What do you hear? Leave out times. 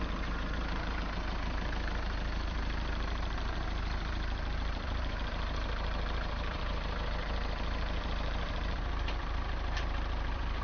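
Kubota tractor's diesel engine idling steadily.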